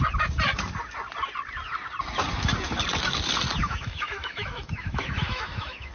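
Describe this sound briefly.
A flock of chickens clucking and calling, with occasional wing flapping.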